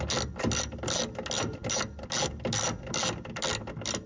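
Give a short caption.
Ratcheting socket wrench.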